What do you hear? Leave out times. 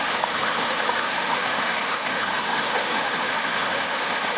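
Mountain stream running over rocks in small cascades: a steady splashing rush of water.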